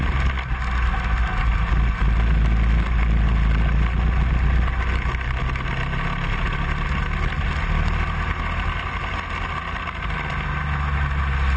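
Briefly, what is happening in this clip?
Kart engine running hard on track, heard close to its exhaust silencer, its note swelling and easing repeatedly as the throttle is opened and lifted through the corners.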